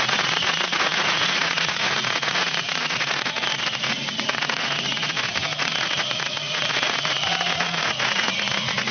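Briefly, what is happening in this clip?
Ground-level fireworks crackling: a dense, continuous stream of small pops and crackles over a steady hiss.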